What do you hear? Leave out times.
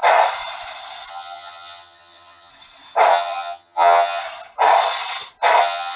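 Sound decoder of an HO-scale Pennsylvania K4 steam locomotive model.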